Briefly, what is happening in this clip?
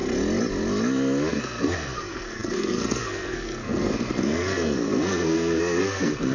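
Yamaha YZ250X two-stroke dirt bike engine ridden hard from the rider's seat, its pitch repeatedly climbing as the throttle opens and falling back as it shuts off.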